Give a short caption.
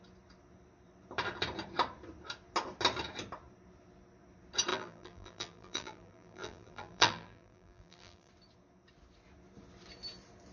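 Metal clicks and clinks of a wrench working a nut on a steel trac bar bracket, coming in irregular bunches with quiet pauses between.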